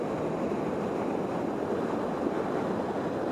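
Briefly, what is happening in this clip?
Steady rush of river water pouring over a dam, with a few faint clicks.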